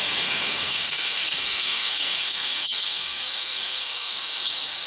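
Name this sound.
air compressor engine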